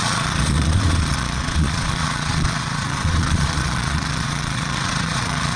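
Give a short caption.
Ruris DAC 7000 ACC2 motor hoe running steadily under load as its rotary tines churn dry garden soil.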